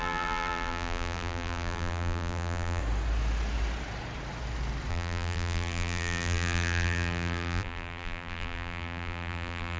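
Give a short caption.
Busy road traffic: heavy diesel trucks, including a container truck, drive past with their engines running.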